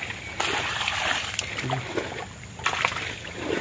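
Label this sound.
water splashing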